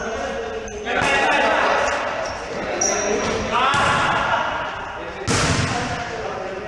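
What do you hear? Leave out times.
A basketball striking hard surfaces in a large, echoing gym.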